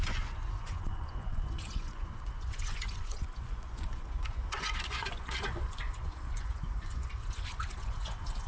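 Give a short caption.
Water poured from a plastic jug into a metal pot, trickling and splashing as raw chicken pieces are rubbed and washed by hand in it.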